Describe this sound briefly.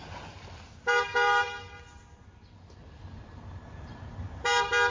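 Car horn honking in steady-pitched toots.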